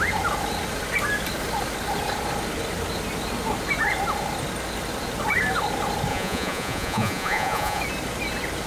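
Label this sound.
drongo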